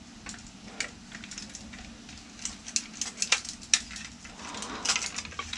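Light clicks and rattles of a hand-held reach grabber tool being handled, with a few sharp ticks about two and a half to four seconds in and a rustle about a second later, over a low steady hum.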